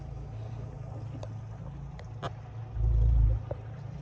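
Boat engine idling with a steady low hum, while a few light clicks sound. A louder low rumble comes about three seconds in and lasts about half a second.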